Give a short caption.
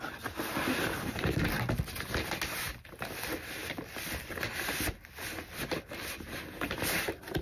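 A large folded paper poster rustling and crinkling as it is handled and folded.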